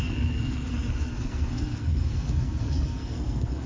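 Horror ambience soundscape: a deep, steady rumbling drone. At the very start a faint high squeal slides slightly down and fades within about a second.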